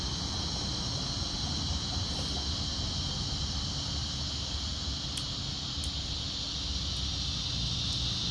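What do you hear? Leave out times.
Cicadas singing in the trees.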